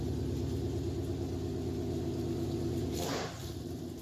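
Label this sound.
car exhaust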